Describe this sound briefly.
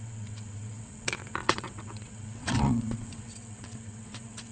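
Metal tools or parts clinking while a car's brake is being taken apart.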